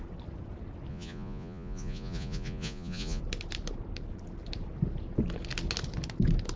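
Plastic snack pouch crinkling as it is handled and turned over, a rapid run of sharp crackles, with one dull thump near the end.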